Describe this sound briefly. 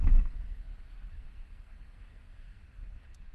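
Steady low rumble of wind buffeting the microphone over light surf.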